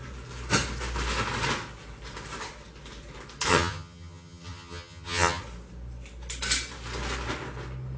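A bag of cement-based tile adhesive being torn open by hand: crinkling rustle of the bag with several sharp rips.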